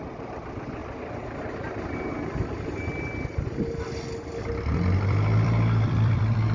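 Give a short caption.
Jet engines of a Cathay Pacific Airbus A330 on final approach and landing, with slowly sliding engine tones.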